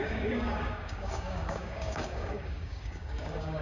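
One sharp pop of a pickleball about two seconds in, over faint voices and chatter.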